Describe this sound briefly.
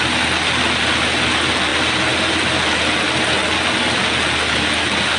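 Heavy rain falling steadily, with a Mitsubishi Fuso truck's diesel engine pulling uphill on the rain-slick road.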